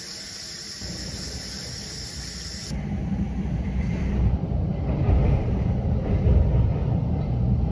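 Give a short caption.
A sink faucet running with a steady hiss.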